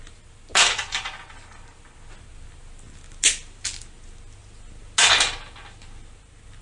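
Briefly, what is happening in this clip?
Pistachio shells cracked open with pliers.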